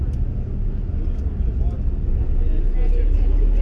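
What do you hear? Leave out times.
Steady low rumble with indistinct voices of people in the background.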